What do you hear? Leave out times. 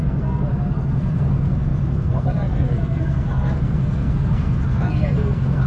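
A passenger river ferry's engine running with a steady low drone, under indistinct chatter of passengers.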